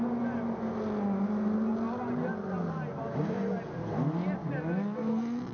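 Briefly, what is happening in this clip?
Several folkrace cars racing, their engines revving up and falling back again and again through the corners, with more than one engine audible at once.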